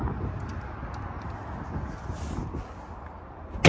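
A car hood slammed shut once, loud and sharp, near the end, over a steady low rumble.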